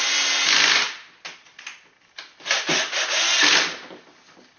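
Cordless drill/driver, its clutch set down to one, tightening screws on a dishwasher's door panel. The driver runs in two spells of about a second each, one near the start and one about two and a half seconds in, with a shorter, quieter sound near the end.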